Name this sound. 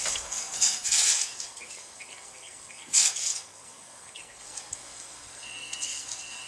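loading ramp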